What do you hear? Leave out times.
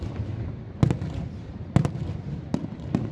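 Aerial firework shells bursting.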